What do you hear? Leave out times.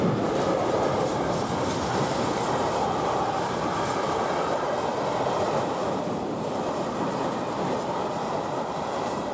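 Freight train of open hopper wagons rolling past close by: a steady rumble with wheels clattering over rail joints.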